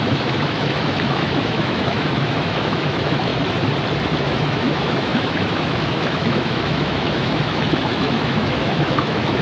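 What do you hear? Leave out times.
Virgin River flowing: a steady, even rush of water.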